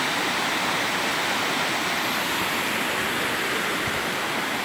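Mountain river rushing over rocks and through rapids, a steady sound of running water, the river running fast with the rainy season.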